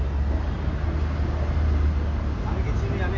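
Outdoor background noise: a steady low rumble with faint voices in the distance.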